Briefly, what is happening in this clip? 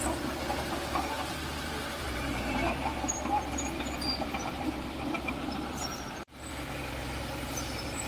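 Heavy diesel construction machinery running steadily, a bulldozer or dump truck engine, with occasional short clanks.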